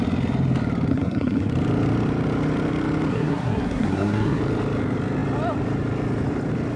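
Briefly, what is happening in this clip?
Four-wheeler (ATV) engine running steadily while being ridden over snow, its pitch shifting a little with the throttle.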